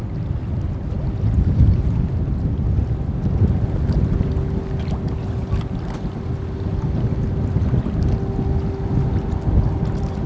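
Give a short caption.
Wind buffeting the microphone over the low drone of a ro-ro car carrier and its tugboats on the water, with a faint steady hum.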